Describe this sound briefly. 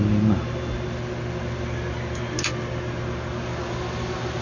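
Steady low electrical hum from a powered-up Crest Audio CA6 professional power amplifier that is stuck in protect mode. Four short, sharp clicks break in.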